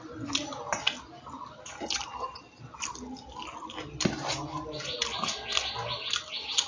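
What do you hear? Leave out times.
Wet chewing and lip-smacking of rice and chicken curry eaten by hand, with the soft squish of fingers mixing rice in a steel plate.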